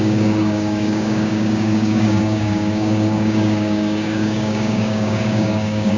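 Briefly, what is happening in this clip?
A steady low machine hum, one unchanging droning pitch with overtones, running without a break.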